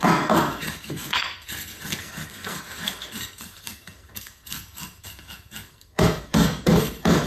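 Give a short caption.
Knife chopping through fish on a cutting board.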